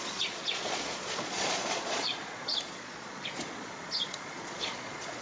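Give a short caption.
A small flock of hens foraging, quietly clucking and giving short high chirps.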